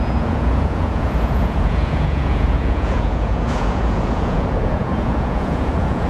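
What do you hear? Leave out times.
Steady outdoor city background noise with a heavy low rumble, like traffic or wind on the microphone.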